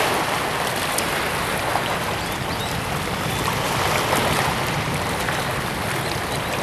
Tide, sound of the waves
Zoom H2n MS +XY